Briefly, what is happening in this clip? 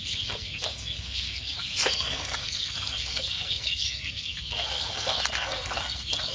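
A dense chorus of many small birds chirping continuously, with a few sudden water splashes as a mesh ring-net trap is handled in shallow floodwater.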